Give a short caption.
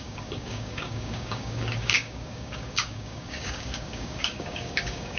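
Close-miked chewing and biting of fried chicken.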